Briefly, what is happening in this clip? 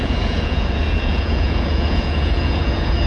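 Electric passenger train rumbling past on the tracks.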